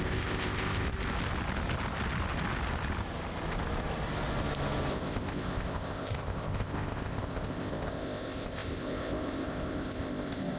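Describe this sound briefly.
Two-stroke twin motorcycle engine on the move, its pitch rising and falling through throttle changes, under heavy wind buffeting on the microphone.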